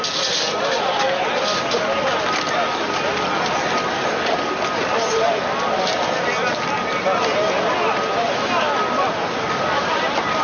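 A loud crowd of many overlapping voices shouting and talking at once, so that no single speaker's words stand out.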